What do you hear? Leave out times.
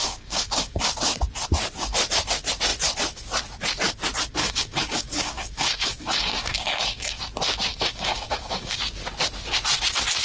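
Cotton swabs rubbing and scraping inside both ears of a binaural microphone at once.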